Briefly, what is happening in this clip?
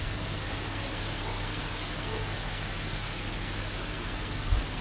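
Steady hiss of heavy rain falling in a thunderstorm.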